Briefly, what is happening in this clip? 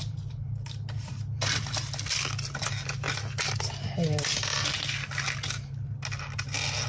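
Metal jewellery (chains, bracelets and small pieces) clinking and jangling in a string of short irregular clicks as it is picked up and sorted by hand on a counter. There are a few longer rustling or scraping stretches, over a steady low hum.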